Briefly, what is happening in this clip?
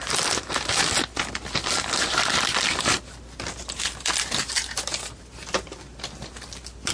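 Thin clear plastic toy bag being torn open and crinkled by hand.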